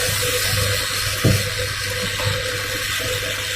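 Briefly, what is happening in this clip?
Hot-air rework gun blowing a steady hiss of air onto the circuit board to melt the solder and reseat a component.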